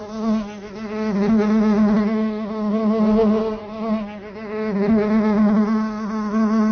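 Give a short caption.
A bee buzzing in flight.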